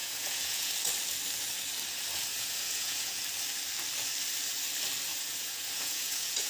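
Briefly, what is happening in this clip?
Mint, coriander and curry leaves with onion and tomato sizzling steadily in hot oil as they are stirred in the pan, with a couple of sharp taps of the stirring utensil against the pan.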